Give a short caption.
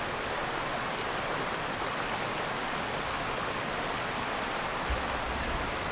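Wind buffeting the microphone in uneven gusts over running water.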